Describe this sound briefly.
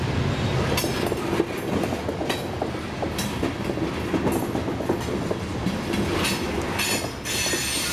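Freight train of covered hopper cars rolling past close by, steel wheels clacking over the rail joints and rumbling along the track.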